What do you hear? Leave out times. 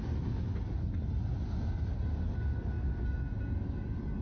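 Freight train cars rolling past: centerbeam lumber flatcars and a tank car. Their steel wheels make a loud, steady rumble on the rails with scattered clicks.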